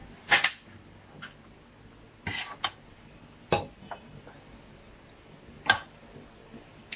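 Metal ladle knocking and scraping against a stainless steel pot while thick kishk is scooped out and poured into foil pans. The knocks are sharp and come singly or in pairs every second or two.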